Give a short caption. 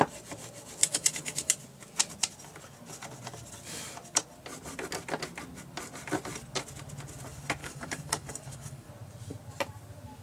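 Hands cleaning the bobbin area of a portable Singer sewing machine, a cloth rubbing and wiping against the plastic and metal, with many irregular clicks and ticks of small parts being handled.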